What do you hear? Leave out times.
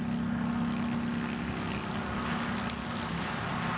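Highway traffic.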